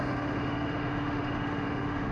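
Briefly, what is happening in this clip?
The engine of a wooden motorboat running steadily while underway, with water rushing along the hull.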